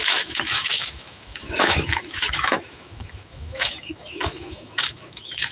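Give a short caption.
Footsteps crunching and rustling through dry leaf litter and twigs, in short irregular crackles.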